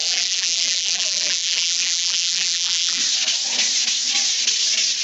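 Sheet of sandpaper, folded in three and held by hand, rubbed over a wall of dried wall putty: a steady, scratchy rasp of continuous sanding strokes.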